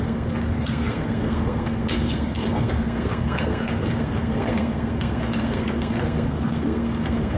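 Boiled seafood shells cracking and peeling by hand, with plastic bags crinkling: a stream of small irregular clicks and crackles, the sharpest about two seconds in. A steady low hum runs underneath.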